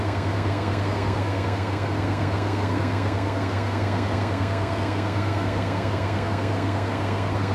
Poznan, Jezyce district, office - stand-alone AC
a ancient, stand-alone AC unit. looks and sounds as if it was able to bend time and space.
18 June, 17:21